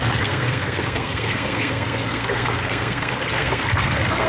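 Shallow spring-fed irrigation channel running fast over stones, a steady trickling and rushing of water.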